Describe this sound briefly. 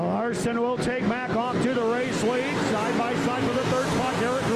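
A pack of dirt-track stock cars racing, many V8 engines running together at speed.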